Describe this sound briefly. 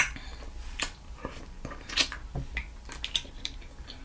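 Close-miked eating sounds: a person chewing food with scattered wet mouth clicks and smacks.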